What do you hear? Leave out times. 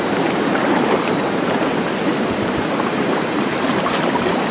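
Small waves lapping at the edge of a sandy estuary shore, a steady, even wash of water, fairly quiet.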